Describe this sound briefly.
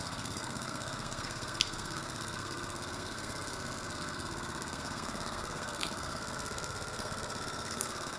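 Small scratch-built V-twin model steam engine with 8 x 10 mm cylinders running steadily on steam. A few sharp clicks stand out here and there over the steady running.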